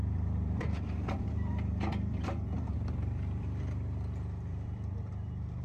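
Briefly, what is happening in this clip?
Small engine of a compact skid steer loader running steadily, with scattered clanks and clicks.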